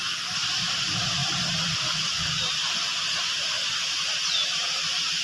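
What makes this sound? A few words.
hiss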